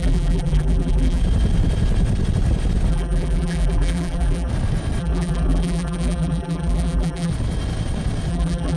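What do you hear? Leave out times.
Helicopter noise heard from on board: a steady engine and rotor drone with a faint high whine.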